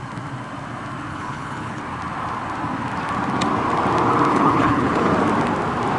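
A car passing on the road: engine and tyre noise swells, is loudest about four and a half seconds in, then fades.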